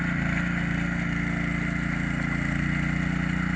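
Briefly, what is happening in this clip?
Small Honda petrol engine on a two-wheel hand tractor running steadily as it works a flooded rice paddy.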